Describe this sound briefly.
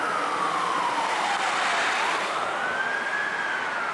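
Emergency vehicle sirens on a fire engine and an ambulance in a slow wail, rising and falling in long sweeps and gradually fading as the vehicles move away.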